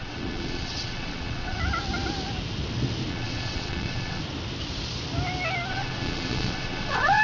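Domestic cat meowing three times: two faint wavering meows, then a louder meow rising in pitch near the end. A brief low bump comes right at the start.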